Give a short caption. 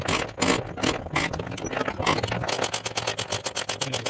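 Ratchet load binder being cranked on a trailer tie-down chain: fast, even clicking from the ratchet, with chain links clinking and rattling against the steel deck. The clicking stops for short pauses a few times.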